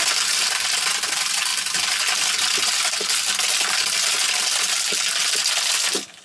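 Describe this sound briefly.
Ice rattling hard in a stainless steel cobbler cocktail shaker shaken vigorously to chill an espresso martini.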